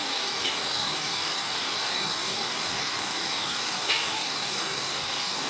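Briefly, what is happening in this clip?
Automatic LED exposure machine for PCB production running.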